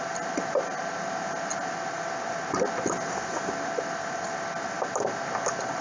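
Scattered light clicks and taps of a heated screwdriver tip working against a plastic bill-acceptor cashbox as it melts a starter hole for a screw, with a few quick clusters of clicks. A steady faint hum runs underneath.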